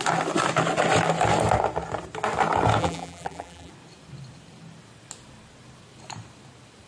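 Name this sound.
plastic box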